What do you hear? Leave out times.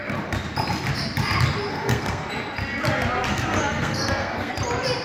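A basketball bouncing on a hardwood gym floor during play, with many sharp bounces. Indistinct voices and shouts from players and onlookers echo in the large gym.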